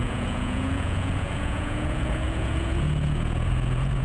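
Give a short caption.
Vintage London Country RT-type double-decker bus's diesel engine pulling away, its pitch rising in steps as it accelerates through the gears. A black vintage saloon car drives past close by.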